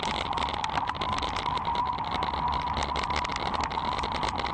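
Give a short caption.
Electric mountain bike riding along a gravel track: a steady whine from the pedal-assist motor, with tyre noise and rattling from the bike over the rough surface.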